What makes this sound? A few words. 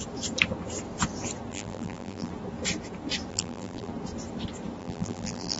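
puppies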